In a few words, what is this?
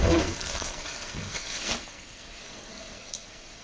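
dog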